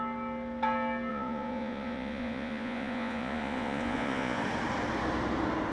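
The large church bell ringing for noon, struck twice, at the start and about half a second in, then left to hum and die away over about four seconds. A car passes on the street as the hum fades.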